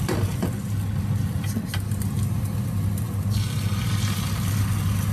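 Egg mixture hitting a hot oiled tamagoyaki pan: a few clicks of chopsticks on the pan, then a sizzle that starts about three seconds in as beaten egg is poured in. A steady low hum lies underneath.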